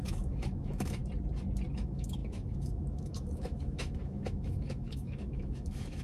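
Close-up chewing of crispy fried cauliflower bites: a quick, irregular run of small crisp crunches, over a steady low hum.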